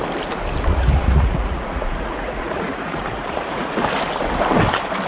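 Shallow mountain stream running over rocks, a steady rushing wash of water, with a few low rumbles of wind on the microphone about half a second in.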